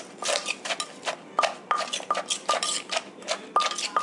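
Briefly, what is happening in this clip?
Papaya salad being pounded in a mortar with a wooden pestle while a metal spoon turns it.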